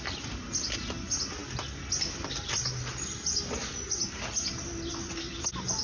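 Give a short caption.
Chickens clucking faintly, with short high chirps and calls scattered throughout and a few light clicks.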